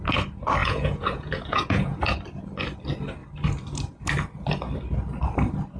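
Close-miked chewing and wet mouth-smacking of a mouthful of rice and fish curry: a quick string of short clicky smacks that thins out near the end.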